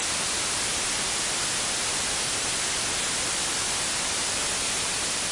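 Steady hiss of static from a CRT television showing snow with no signal.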